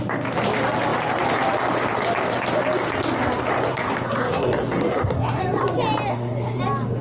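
Audience applauding, a dense patter of claps that thins out after about five seconds, with children's voices and chatter in a large hall.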